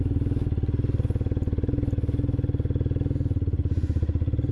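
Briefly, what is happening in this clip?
Motorcycle engine running steadily at low revs, its firing pulses close and even, with no revving up or down.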